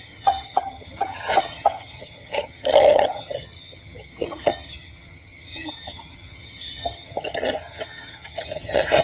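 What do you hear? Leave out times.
Red junglefowl clucking: short low calls come now and then, some in quick runs, over a steady high-pitched ringing.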